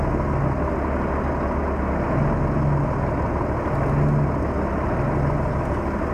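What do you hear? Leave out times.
Komatsu D31P crawler bulldozer's diesel engine running under load while spreading dirt.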